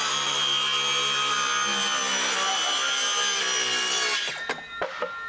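Cordless circular saw cutting through a pine deck board, its motor running at a steady whine through the cut. About four seconds in the trigger is released and the blade winds down, followed by a few sharp knocks.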